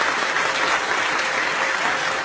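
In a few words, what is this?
applause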